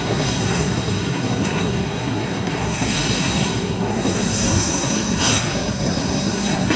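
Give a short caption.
Bangladesh Railway passenger train (Balaka Commuter) running on the track, heard from beside its carriages: a steady rumble of wheels on rails with high wheel squeal coming and going and scattered rail-joint clicks.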